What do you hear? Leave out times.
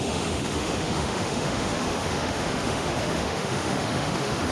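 Steady rush of flowing river water, loud and even.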